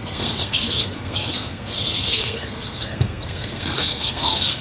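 Pressed chunks of baking soda crushed and crumbled in the hand: soft, irregular crunching and gritty crumbling, with a sharper crack about halfway through.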